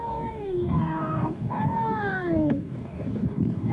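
A woman wailing a lament for her missing husband. There are two long, drawn-out cries, each falling in pitch, over a low background rumble.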